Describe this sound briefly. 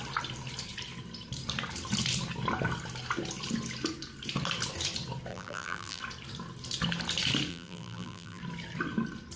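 Tap running into a sink while cupped hands splash water onto the face, rinsing off a facial cleanser.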